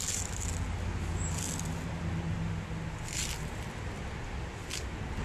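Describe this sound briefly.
Rubber seal strip being unrolled and pressed down by hand along the edge of a pop-top roof panel: faint.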